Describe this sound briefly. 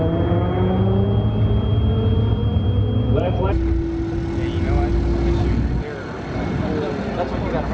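Performance car engines running in drag-race staging lanes.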